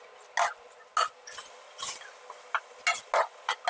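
Metal spoon clinking and scraping against a stainless steel pot while stirring raw pork with curry paste: irregular sharp clicks, coming faster in the last second.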